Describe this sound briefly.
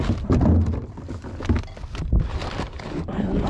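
Rubbish being rummaged through by hand in a dumpster: plastic garbage bags and cardboard rustling and shifting, with irregular thunks and clatters as items are moved.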